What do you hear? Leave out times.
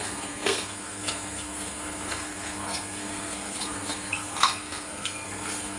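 Scattered small clicks and taps of people eating at a table: fingers and utensils against plates and bowls, with some chewing, over a steady low hum.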